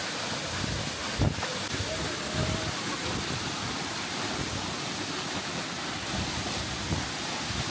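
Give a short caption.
Waterfall pouring into a rock pool: a steady rush of falling water.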